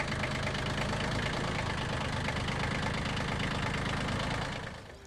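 Compact tractor engine running steadily as the tractor is driven slowly. The engine sound drops away about four and a half seconds in.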